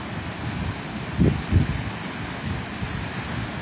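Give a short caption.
Rough sea surf churning and washing against the rocks below, mixed with wind on the microphone.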